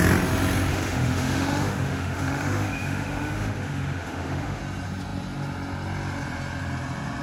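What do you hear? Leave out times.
Kawasaki KX450 dirt bike's single-cylinder four-stroke engine running hard under throttle as it is ridden.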